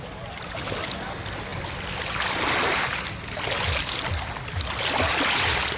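Sea waves washing in, fading in at the start, then swelling and falling about four times.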